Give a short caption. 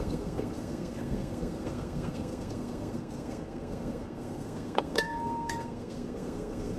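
A spatula spreads and scoops buttercream.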